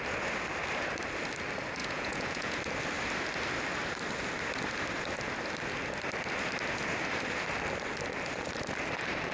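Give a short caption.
Storm wind buffeting a helmet-mounted camera's microphone on a mountain bike descending a muddy trail, with the hiss of tyres and spray through wet mud and many short clicks and knocks from the bike over rough ground.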